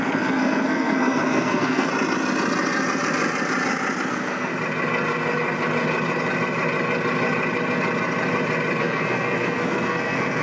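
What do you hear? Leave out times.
Steady truck-engine idling sound from a large RC airport crash tender model.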